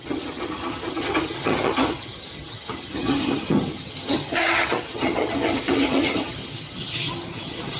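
Spatula cutting a frying egg and tomato omelette into pieces in a non-stick frying pan: several separate scrapes and taps against the pan over light sizzling oil.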